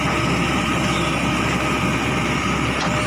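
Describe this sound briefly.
Crawler excavator's diesel engine running steadily, with a few sharp clanks.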